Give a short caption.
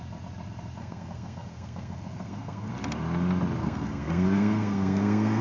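Buran snowmobile's two-stroke engine ticking over quietly.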